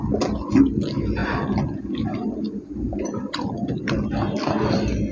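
Close-miked chewing of a crispy sandwich, with many small sharp mouth clicks.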